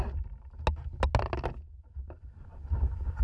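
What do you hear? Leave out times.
Knocks, bumps and scraping on a plastic fishing kayak's hull and deck as the occupant shifts his weight and puts his feet up, over a steady low rumble of wind on the microphone.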